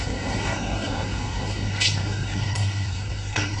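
Billiard-hall ambience: a steady low hum with faint voices in the background, and a few sharp clicks, one about two seconds in and two in quick succession near the end.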